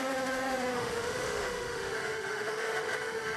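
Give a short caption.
ZMR250 racing quadcopter's four brushless motors spinning KingKong 5040 propellers on a 4S battery, heard from the camera mounted on the frame: a loud, steady whine whose pitch keeps rising and falling with the throttle as the quad races low over the grass.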